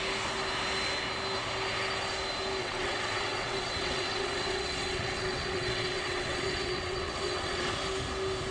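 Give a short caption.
Boeing 767-400ER's General Electric CF6 turbofan engines at taxi power: a steady jet whine, a constant mid-pitched tone over a rushing roar, with high thin whistling tones on top.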